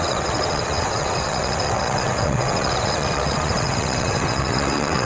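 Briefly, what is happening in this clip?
Boeing 777-300ER airliner on final approach with its GE90 turbofans, its jet noise growing steadily louder as it closes in and passes low overhead.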